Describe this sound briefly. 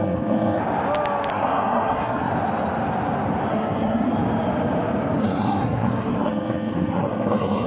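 Large crowd of fans in an indoor handball hall chanting and singing loudly and continuously.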